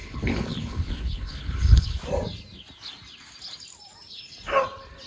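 Small birds chirping, many quick short chirps, over a low rumble on the microphone during the first two seconds. One louder short call stands out near the end.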